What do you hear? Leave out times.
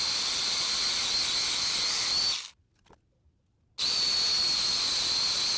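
Electric angle grinder with a chainsaw converter attachment running at full speed, cutting wood, with a steady high whine.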